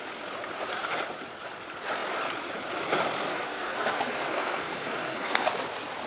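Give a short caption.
Sea waves washing against a breakwater of concrete tetrapods, a rushing noise that swells and ebbs in irregular surges.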